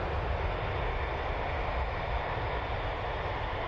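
Airbus A320neo jet engines running steadily at low taxi power as the airliner lines up on the runway.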